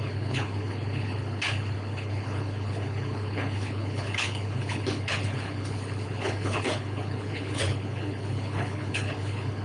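Scattered sharp clicks and light knocks of kitchen handling, the loudest about one and a half seconds in and again about six and a half seconds in, over a steady low hum.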